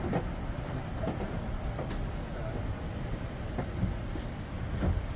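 Boeing 787 Dreamliner cabin during boarding: a steady rush of cabin air and background rumble, with scattered clicks and knocks as passengers handle the overhead bins, and one sharp knock about a second before the end.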